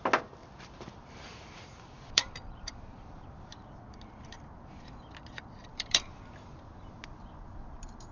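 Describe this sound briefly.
Metal brake hardware and hand tools clinking as they are handled.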